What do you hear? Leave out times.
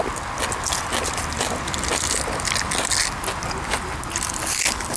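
A person chewing and crunching a mouthful of boiled pork and raw vegetables.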